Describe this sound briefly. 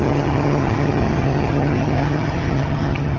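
Diesel-hauled passenger train moving through a rail yard.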